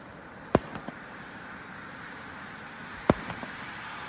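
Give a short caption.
Distant aerial firework shells bursting.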